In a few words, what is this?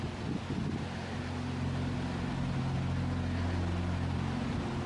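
boat engine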